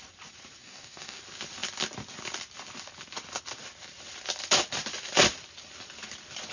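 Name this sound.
bubble wrap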